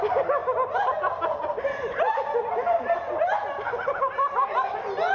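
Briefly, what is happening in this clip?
Several people laughing, their laughs overlapping without a break.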